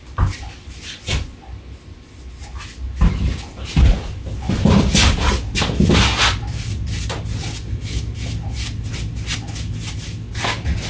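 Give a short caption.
Soft, irregular brushing and rustling strokes as cut hair is cleaned off the face, ear and neck.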